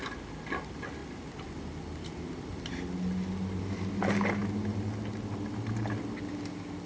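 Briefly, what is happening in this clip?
Thick gunge pouring from a jug and a tin onto a person's head, landing in faint squelches, drips and sharp splats.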